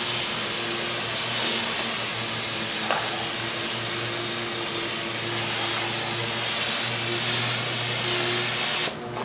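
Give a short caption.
Compressed-air spray gun spraying clear coat: a steady hiss of air and atomised paint in long passes, broken by several short pauses where the trigger is released. A steady low hum runs underneath.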